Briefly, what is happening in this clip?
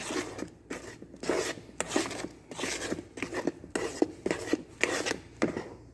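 Wooden spatula stirring cake batter in a bowl, folding in the milk by hand.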